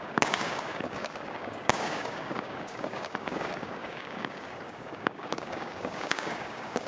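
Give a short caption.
New Year's Eve fireworks and firecrackers going off all around: a dense, unbroken run of bangs and cracks.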